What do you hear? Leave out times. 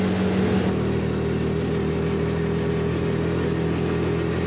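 A train rolling through with a heavy rumble and a few brief high squeals.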